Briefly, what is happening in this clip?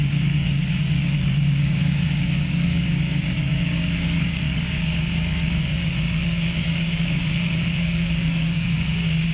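Tecnam P92 light aircraft's engine and propeller in steady cruise, a constant drone, heard from a wing-mounted camera with airflow rushing over the microphone.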